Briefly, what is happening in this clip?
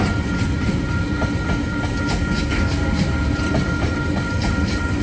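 Tasrail freight train's container wagons rolling past, with a steady low rumble and wheels clicking irregularly over the rail joints.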